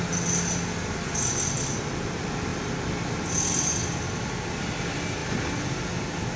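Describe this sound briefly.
Sany SY365H excavator's diesel engine running steadily, with repeated short, high-pitched metallic squeals from the working machine.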